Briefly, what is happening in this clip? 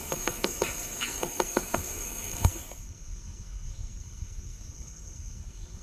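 A steady chorus of insects trilling high-pitched and pulsing.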